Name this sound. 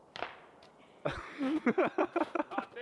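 voices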